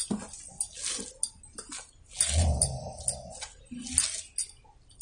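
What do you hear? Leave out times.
Fingers mixing and squeezing rice with fish sour curry on a steel plate: irregular soft squelches, small clicks and scrapes of fingers on the metal.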